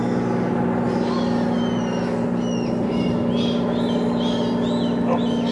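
Birds calling: a run of short, high whistled chirps begins about a second in, over a steady low droning hum.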